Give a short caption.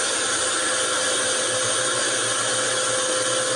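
Compact electric pressure washer running steadily: its motor and pump give a constant whirring hum with a hiss over it, while the lance is not spraying.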